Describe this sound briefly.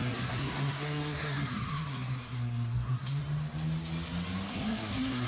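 BMW E39 5 Series doing a burnout.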